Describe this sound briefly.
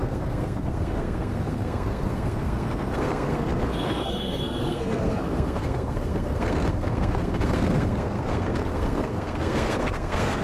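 Wind buffeting the microphone on a moving motorcycle, over the bike's engine and road noise in city traffic.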